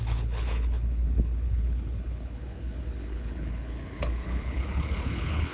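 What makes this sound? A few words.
pouring liquid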